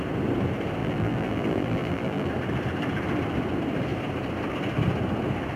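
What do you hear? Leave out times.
Diesel engine of a purse-seine fishing vessel under way, heading out of harbour.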